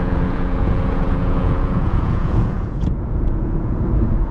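Infiniti Q50 driving at highway speed: a steady loud rumble of engine and road noise. A faint steady hum stops about two seconds in, and the higher hiss drops away about three seconds in.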